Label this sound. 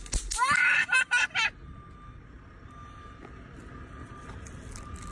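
bang snap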